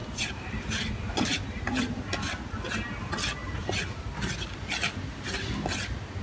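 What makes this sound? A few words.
stirring stick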